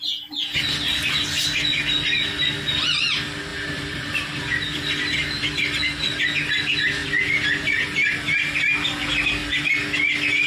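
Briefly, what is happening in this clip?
Ducklings peeping, a dense run of rapid high chirps over a steady low hum.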